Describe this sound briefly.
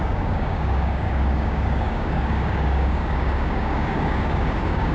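JR Shikoku 2700 series diesel multiple unit standing with its diesel engines idling, a steady low rumble with a faint hum.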